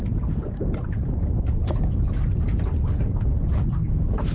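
Wind buffeting the microphone aboard a small boat at sea: a loud steady low rumble with scattered short clicks and knocks.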